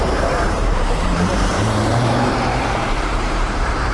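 125 cc motorcycle pulling away and riding on a wet road, its engine note rising about two seconds in as it speeds up, under a steady rushing noise.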